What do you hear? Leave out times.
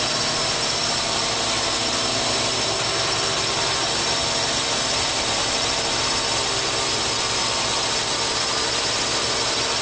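Quadcopter drone motors and propellers running steadily, a high whine made of several steady tones over a hiss.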